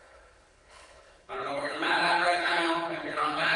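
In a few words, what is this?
voice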